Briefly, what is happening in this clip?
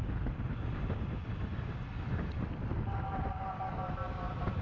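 Wind rushing over the microphone of a camera on a road bicycle being ridden slowly, a steady low rumble.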